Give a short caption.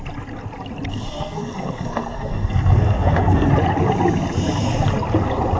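Scuba divers' regulator exhaust bubbles gurgling, heard underwater.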